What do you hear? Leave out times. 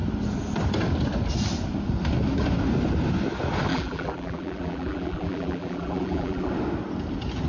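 Front-load garbage truck with a Curotto-Can automated arm at work: the diesel engine revs to drive the hydraulics while the arm grabs, lifts and tips wheeled carts.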